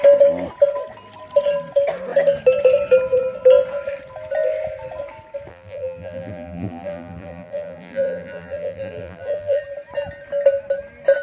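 Metal bells hung on camels' necks clanking and jangling irregularly as the camels move and jostle.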